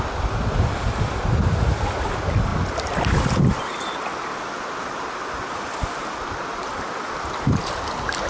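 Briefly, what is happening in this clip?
Wind buffeting the microphone in gusts over the steady rush of a shallow river riffle.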